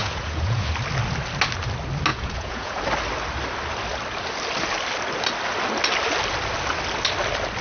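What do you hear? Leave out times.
Spruce boughs and dry twigs rustling and snapping as they are handled and pushed into a shelter's branch roof, with sharp cracks scattered throughout.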